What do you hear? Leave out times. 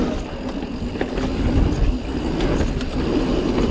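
Commencal Meta TR full-suspension mountain bike rolling fast down a dirt singletrack: steady tyre and rolling noise with a low rumble, broken by a few sharper knocks as the bike hits bumps.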